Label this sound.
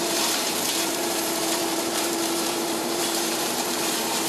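brush mulcher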